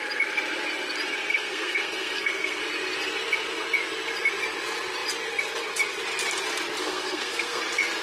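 RC M1A2 Abrams model tank driving over gravel: a steady drone from its drive motors and gearboxes, with a regular click about twice a second.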